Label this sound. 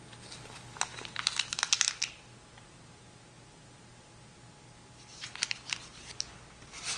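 plastic packaging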